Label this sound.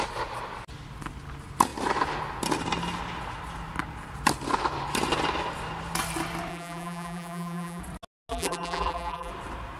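tennis racket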